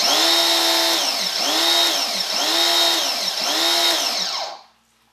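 Small electric pressure washer's motor and pump running in surges while spraying, the pitch rising and falling about once a second, then stopping about four and a half seconds in. The washer will not hold a steady pressure with its stock nozzle, which the owner suspects is a built-in fail-safe, perhaps reacting to back pressure.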